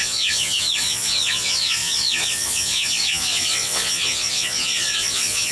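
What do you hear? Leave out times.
A flock of young chickens peeping: many short, falling cheeps overlapping without a break. A steady high drone lies underneath.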